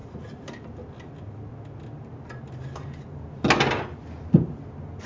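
Wooden box parts being handled on a workbench: small clicks and taps, then a short scrape about three and a half seconds in, followed by a single sharp knock as a piece is set down.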